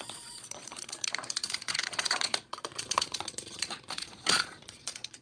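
Rapid, irregular clicking and clattering of small plastic objects handled and knocked together on a tabletop, with one louder clack about four seconds in.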